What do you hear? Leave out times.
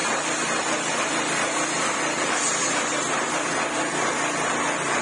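Putty spray machine running with a steady motor hum and an even hiss as wall putty is sprayed through the hose-fed gun.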